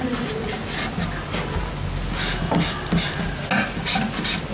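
Marker pen drawing on white chart paper in short scratchy strokes. The strokes are faint at first and come more often and sharper in the second half.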